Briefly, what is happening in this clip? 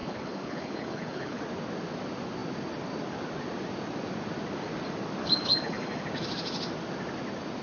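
Birds calling over a steady hiss of a small forest brook.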